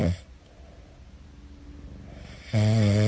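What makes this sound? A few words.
cat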